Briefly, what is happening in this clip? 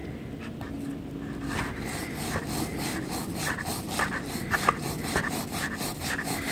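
Plastic-bristled brush scrubbing a rusty axe head submerged in apple cider vinegar.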